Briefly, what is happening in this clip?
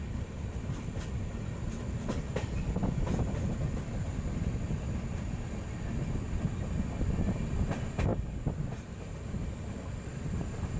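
Passenger train running along the track, heard from the side of a moving coach: a steady low rumble of wheels on rail with scattered sharp clacks.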